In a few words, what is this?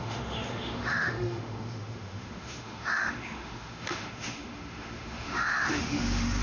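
bird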